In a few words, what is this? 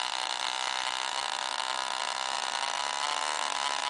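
model engine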